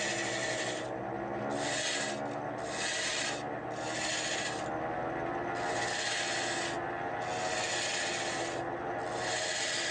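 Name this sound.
wood lathe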